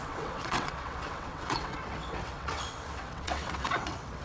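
Plastic blister packs on cardboard backing cards being handled on a display peg, giving about four short sharp clicks and crinkles, over a low steady hum.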